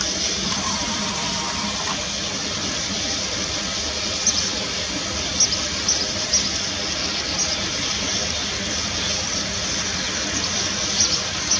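Sand martins calling at their nesting colony: several short, high chirps stand out, mostly in the middle and near the end, over a steady dense hiss-like background.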